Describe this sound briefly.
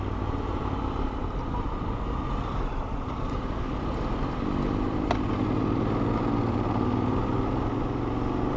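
Honda X-ADV's 745 cc parallel-twin engine running steadily at road speed, with heavy wind noise.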